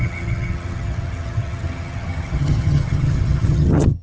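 A low, uneven rumble that swells near the end, with a faint pulsing tone dying away in the first second.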